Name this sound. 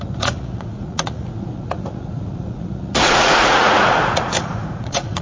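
rifle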